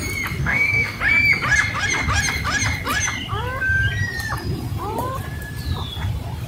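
A flock of birds calling faintly: a rapid run of many short overlapping calls, each rising and then falling, then fewer scattered calls.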